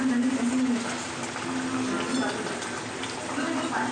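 Thick curry gravy bubbling at a boil in a wok, with pieces of fried fish being slid into it.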